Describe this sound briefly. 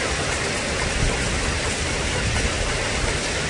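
Steady rain falling on a concrete driveway, lawn and road, an even hiss with faint scattered drop ticks.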